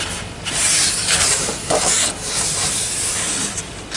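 Paper pages of a large colouring book being turned and smoothed flat by hand: a rustling, rubbing sound of hands sliding over the paper, with a few brief louder swishes.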